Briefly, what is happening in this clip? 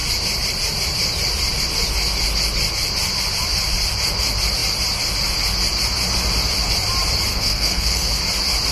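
Cicadas buzzing in a steady, dense, high-pitched chorus.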